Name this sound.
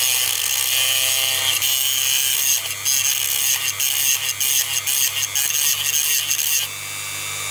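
rotary tool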